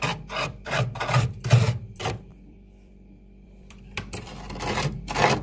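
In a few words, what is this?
spoon scraping frost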